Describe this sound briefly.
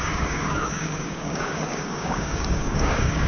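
Steady rushing wind noise on the microphone, with the low rumble of fat mountain-bike tyres rolling over a damp dirt trail.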